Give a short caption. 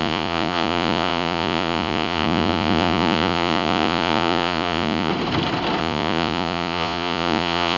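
Steady rain falling on a car's roof and windows, heard from inside the cabin.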